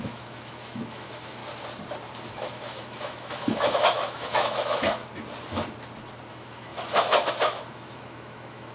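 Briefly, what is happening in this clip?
Thin plastic grocery bag rustling and crinkling as it is handled, in two spells.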